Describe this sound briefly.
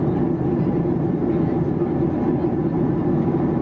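Steady cabin drone of a Boeing 737-800 in flight, heard from inside the cabin over the wing: the CFM56-7B turbofans and the airflow along the fuselage, with a few faint clicks.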